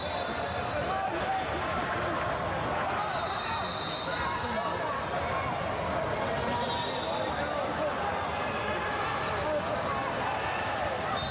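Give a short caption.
A basketball being dribbled on a hardwood gym court amid steady chatter of many voices, with a few short high squeaks now and then, typical of sneakers on the floor.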